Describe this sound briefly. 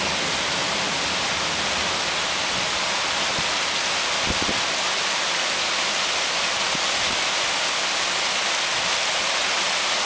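Heavy thunderstorm downpour hissing steadily.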